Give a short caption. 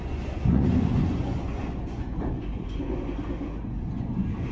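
Heavy vehicle's diesel engine running under throttle as it drives onto a ferry over the steel loading ramp.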